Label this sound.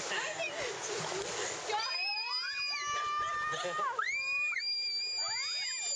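water splashing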